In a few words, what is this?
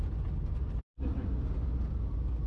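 vehicle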